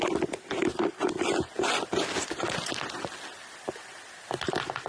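Handling noise of a handheld camera: fingers clicking and rubbing on the body and buttons close to the microphone while it is adjusted. It comes in two spells of rapid clicks, with a pause of over a second in the middle.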